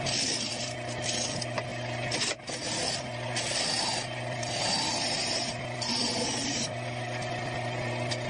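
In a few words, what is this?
disc sander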